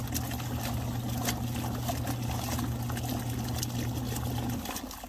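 Portable twin-tub washing machine agitating a load of clothes in soapy water: a steady motor hum under water swishing in the wash tub. The hum stops about four and a half seconds in.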